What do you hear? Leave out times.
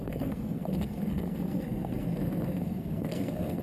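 Steady low mechanical hum, with faint footsteps or scuffs on a paved path.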